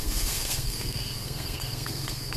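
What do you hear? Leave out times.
A steady, high, thin insect trill runs unbroken over low rumbling noise on the microphone.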